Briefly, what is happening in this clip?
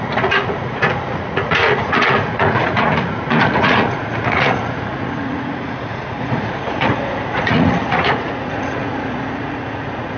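Hydraulic excavator at work.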